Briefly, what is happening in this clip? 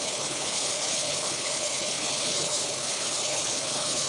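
Kranzle 1152 TST pressure washer running with the trigger held: a steady hiss of water jetting from the lance, over a steady hum, as a wheel mitt is rinsed clean in the spray.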